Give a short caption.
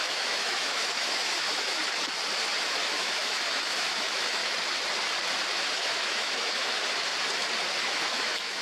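Heavy rain falling steadily on rainforest foliage, a constant even hiss.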